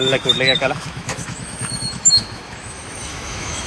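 A few words of voice in the first second, then low steady outdoor background with two faint, short high-pitched chirps.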